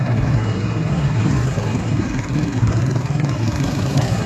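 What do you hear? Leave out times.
Small go-kart engine running as the kart goes round the track.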